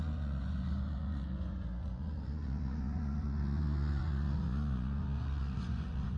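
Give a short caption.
Polaris RZR side-by-side engine revving hard as it drives and slides on loose dirt, its pitch rising and falling over and over with the throttle.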